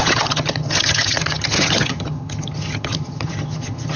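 A Pokémon booster pack's foil wrapper crinkling and tearing open in the hands for about two seconds, then only faint rustles and clicks as the cards are handled.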